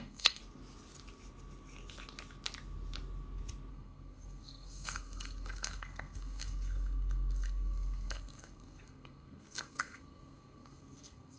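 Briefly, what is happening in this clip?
Plastic piping bag crinkling and crackling as it is squeezed, with wet slime squishing and crackling as pink slime is piped into a bowl of clear slime.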